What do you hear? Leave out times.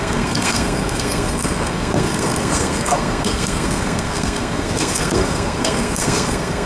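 A metal spoon clinks and scrapes against a ceramic bowl while stirring an egg into a thick oat-and-millet flour mixture.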